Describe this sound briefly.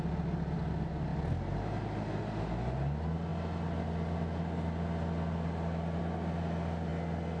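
Kubota 3.3-litre four-cylinder diesel of a Bobcat T300 tracked skid steer running steadily.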